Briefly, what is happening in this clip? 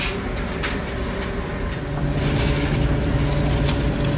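Steady low rumble and hum of a large car ferry's engines under way.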